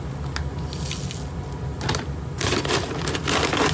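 A plastic snack bag crinkling and rustling as a spoon scoops nuts and dried fruit out of it, with a few light clicks early on and denser crinkling in the last second and a half.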